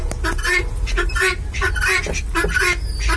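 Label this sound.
fowl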